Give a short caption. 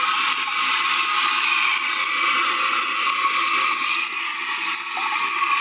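1988 American Standard toilet tank refilling after a flush: water hisses steadily through the tank's fill valve, with a thin steady whistle over it.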